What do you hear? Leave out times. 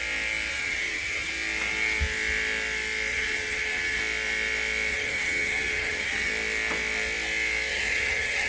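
Electric dog grooming clippers running with a steady buzz as they are worked through a dog's thick coat, with a faint click or two.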